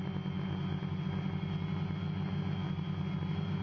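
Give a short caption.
DJI Phantom quadcopter's four electric motors and propellers whirring, heard up close from the drone's own camera.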